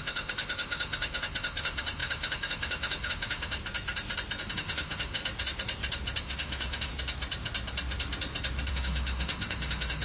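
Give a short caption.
Brass English dial clock fusee movement running on its own, its escapement ticking faintly in a rapid, even beat.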